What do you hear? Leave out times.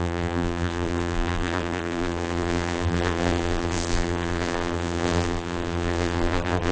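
Hardtail e-mountain bike being ridden along a forest trail: steady rolling noise with a continuous hum and many small clicks and rattles from the bike going over rough ground.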